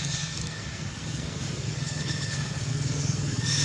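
A motor engine running steadily, a low pulsing hum. Short high chirps come over it, most of them near the end.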